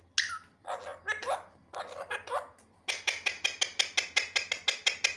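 Alexandrine parakeet calling: several short harsh squawks with sliding pitch, then a fast run of short sharp notes, about eight a second, that stops near the end.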